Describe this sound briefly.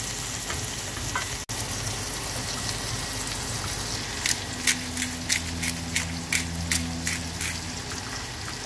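Diced pork and onions sizzling in hot fat in a nonstick frying pan, stirred with a plastic spoon that scrapes and clicks against the pan.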